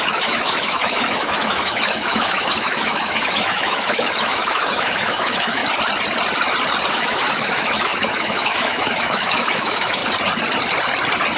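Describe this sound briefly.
Fast-flowing river rushing steadily over rocks as white water.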